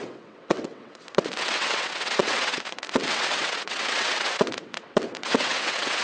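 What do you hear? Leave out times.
Russkaya Pirotekhnika PC7510 'Sto v odnom' 100-shot, 1-inch firework cake in its finale.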